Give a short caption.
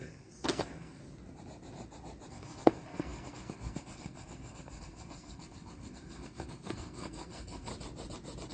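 Pencil scribbling on paper in quick back-and-forth strokes, colouring in a drawing. A few short sharp taps stand out.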